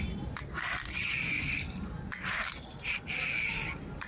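Small plastic toy car handled up close: its wheels whir and scrape in repeated short strokes, about one a second, with light plastic clicks between them.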